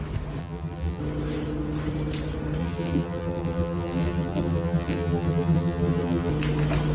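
A steady mechanical hum, with a few faint light clicks as a storm door is opened and handled.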